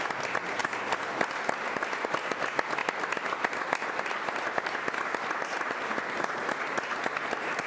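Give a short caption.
Sustained applause from a room full of people standing and clapping at once, starting suddenly and holding steady.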